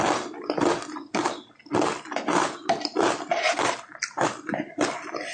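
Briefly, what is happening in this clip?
Close-miked chewing of food eaten by the spoonful.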